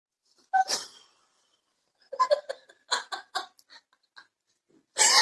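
A woman laughing: a short sharp cry about a second in, then a run of short laughs at about four a second, and a loud breathy burst near the end.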